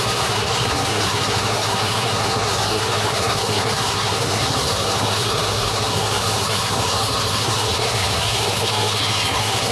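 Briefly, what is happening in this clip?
A boat's engine running steadily at an even speed, with a constant pulsing drone.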